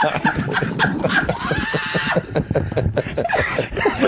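A group of men laughing together, several laughs overlapping in quick, repeated pulses.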